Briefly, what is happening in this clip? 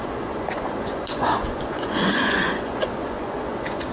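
Close-miked eating sounds: chewing and biting sauce-glazed grilled chicken, rice cakes and ramen noodles, with many small wet mouth clicks.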